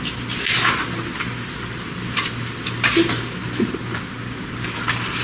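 Loose sheets of paper being shuffled and handled: a few short, crisp rustles and taps at irregular moments, the loudest about a second in, over a faint steady low hum.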